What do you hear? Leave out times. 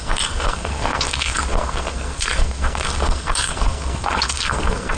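Close-miked chewing of a mouthful of chicken biryani rice eaten by hand: a dense, irregular run of wet mouth clicks and lip smacks. A steady low hum lies underneath.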